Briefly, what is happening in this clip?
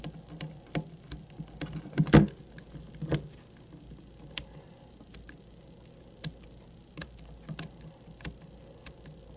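Number wheels of a Schwinn four-wheel combination bike lock being turned by hand while it is decoded, giving faint, irregular clicks as the wheels step from number to number.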